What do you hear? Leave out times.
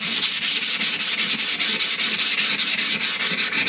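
150-grit sandpaper rubbed by hand along a hickory hammer handle in quick, even back-and-forth strokes, stripping the factory acrylic or polyurethane finish, which clogs the paper.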